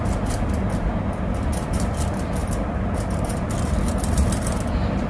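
Makeup blender sponge dabbed against the face to blend in the base, a run of many faint, irregular soft pats over a low steady background noise.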